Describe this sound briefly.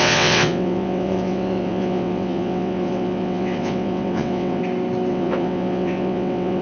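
Stick welding with 6011 rods on an AC stick welder at 90 amps, tacking rusty steel pipe. Two short clicks of the rod being struck come early.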